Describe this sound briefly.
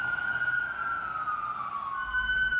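Emergency vehicle siren wailing in slow sweeps.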